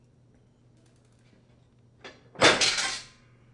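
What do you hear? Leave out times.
Sparse metallic clicks and clinks as the hairpin retaining pins and steel deck support arms of a riding mower are pulled and unhooked by hand.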